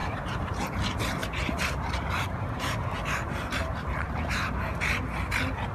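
Two large mastiff-type dogs play-fighting: an irregular, rapid run of short huffing breaths and scuffles, with faint dog whimpers.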